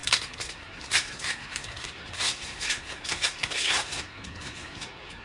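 Foil wrapper of a Panini Optic basketball card pack crinkling and tearing as it is pulled open by hand: a run of sharp crackles that dies away about four seconds in.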